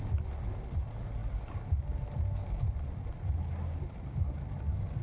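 Maruti Suzuki Swift Dzire driving on a rain-soaked road, heard from inside the cabin: a steady low rumble of road and engine noise.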